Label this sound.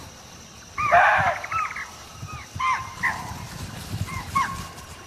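deer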